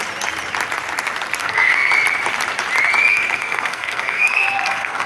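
Audience applauding and clapping, with three short whistles rising slightly in pitch, about a second apart, in the middle of the stretch.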